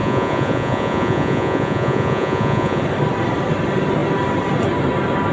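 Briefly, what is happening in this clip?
Steady machinery noise: a constant rumbling hum with a steady high whine running through it, unchanged in level throughout.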